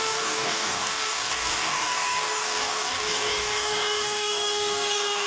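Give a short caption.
Spiral-cut rotary tool running steadily at high speed, its bit routing a circle through drywall: a constant high motor whine over the gritty grinding of the cut.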